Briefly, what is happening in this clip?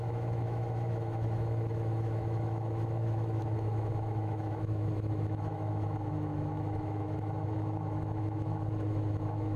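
Sea-Doo personal watercraft engine running steadily at cruising speed, heard through a waterproof camera case.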